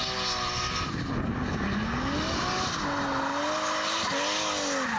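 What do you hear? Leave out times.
Drift car's engine revving hard, its pitch rising and falling again and again as the throttle is worked through the slide, over the continuous hiss of rear tyres spinning and skidding sideways on asphalt.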